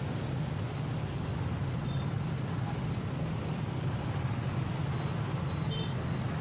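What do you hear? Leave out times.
City street traffic heard from within a flow of motor scooters and cars: engines running and tyres on the road.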